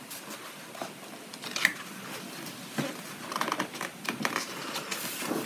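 Paper rustling with small taps and clicks as hands handle and turn a page of a paperback colouring book of sturdy medium-weight paper, the page turn coming near the end.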